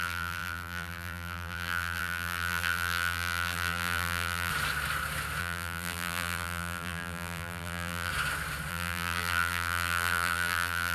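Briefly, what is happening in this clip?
FAE forestry mulcher on a Fendt 936 tractor shredding brush: a steady high rotor whine over the low drone of the tractor's engine.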